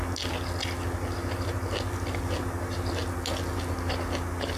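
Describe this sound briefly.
Close-miked chewing of a mouthful of rice, omelette and stir-fried water spinach, with scattered small wet mouth clicks. A steady low hum runs underneath.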